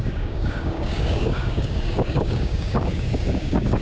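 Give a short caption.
Mountain bike rolling fast over a bumpy dirt trail: a steady tyre rumble with many quick knocks and rattles from the bike, and wind buffeting the microphone.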